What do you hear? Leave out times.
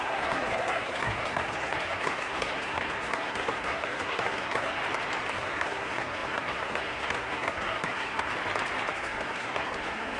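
Sustained audience applause, dense and steady, filling the hall after a live tango performance ends.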